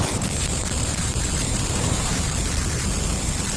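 Steady hiss of background noise from the broadcast recording, with a low hum and a few faint clicks.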